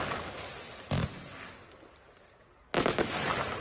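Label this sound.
fireworks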